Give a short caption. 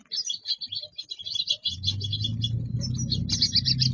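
A flock of California quail calling softly while foraging.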